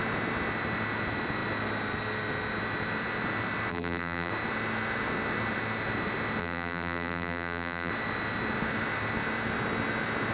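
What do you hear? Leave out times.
HobbyZone Champ RC plane's electric motor and propeller running at a steady throttle, picked up by a keychain camera on the plane, with a steady rush of air over the microphone.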